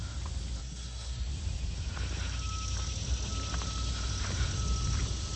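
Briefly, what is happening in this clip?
Diesel engine of a Caterpillar 325BL crawler excavator idling with a steady low hum, with a thin high tone that comes and goes. Scattered footsteps on the dirt and gravel.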